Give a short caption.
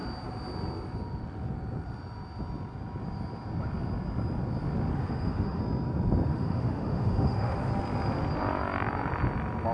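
Two large electric-powered scale model tandem-rotor helicopters (1/7-scale CH-113 Labrador / CH-46 Sea Knight, Kontronik Pyro 850 motors, 2.2 m rotors) flying together: a steady high whine from the drives over continuous rotor noise.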